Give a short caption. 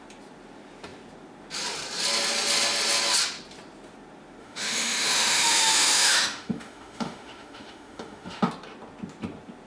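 Black & Decker cordless screwdriver driving the screws of a dishwasher circulation pump cover.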